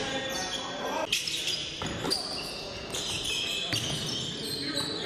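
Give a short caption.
Indoor basketball game: a basketball bouncing on a hardwood gym floor amid players' indistinct shouts, with echo from a large hall.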